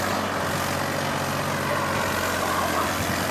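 Tractor's diesel engine running steadily, without revving, as it hauls a trolley loaded with stone blocks.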